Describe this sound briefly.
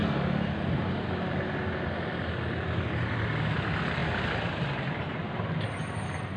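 City street traffic.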